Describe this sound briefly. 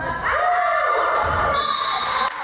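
Volleyball being played in a sports hall: players shout calls, and the ball thuds off hands and the hard floor in bursts, all echoing in the large hall.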